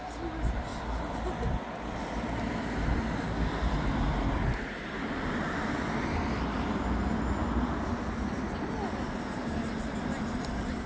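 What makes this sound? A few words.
road traffic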